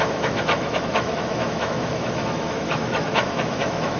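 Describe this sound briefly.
Small handheld butane torch running with a steady hiss as it is passed over wet acrylic pour paint to pop air bubbles, with faint irregular ticks through it.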